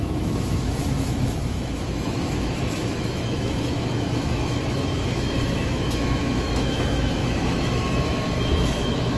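Steady low rumble and hum of grocery store background noise, with a few faint clicks.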